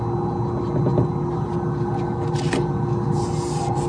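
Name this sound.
marker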